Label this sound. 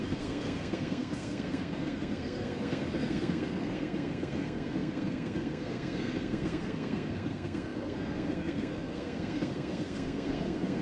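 freight train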